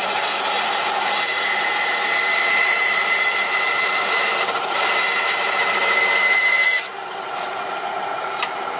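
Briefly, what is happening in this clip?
Benchtop band saw cutting through an MDF board, a steady rasping cut with a high whine.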